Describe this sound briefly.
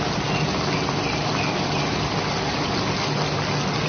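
Thick prawn masala gravy simmering in a pan over a gas flame: a steady, faint bubbling hiss with a low hum underneath.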